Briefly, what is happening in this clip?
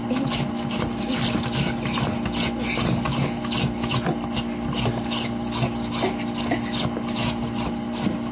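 Raw potato being pushed over the slicing blade of a stainless steel box grater in rapid, repeated rasping strokes, cutting thin slices for crisps.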